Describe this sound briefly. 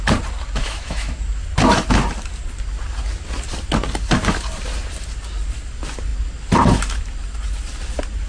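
Scattered sharp knocks and taps, about nine, irregularly spaced, over a steady low hum.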